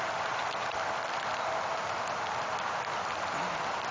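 Steady outdoor background hiss with a few faint scattered clicks and ticks.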